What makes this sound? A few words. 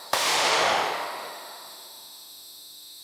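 pistol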